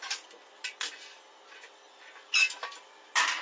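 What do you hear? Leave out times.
Metal parts of an air-conditioning unit being pulled apart by hand: irregular sharp metallic clanks and rattles of sheet metal and coil, a dozen or more.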